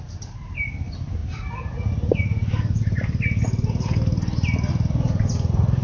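A bird chirping over and over, a short call roughly once a second, above a steady low rumble.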